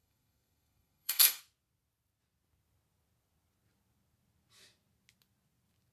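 One sharp, loud clack about a second in. Near the end comes a faint scrape and two tiny clicks from a screwdriver turning a small screw in a brass end plate on a wooden spirit level.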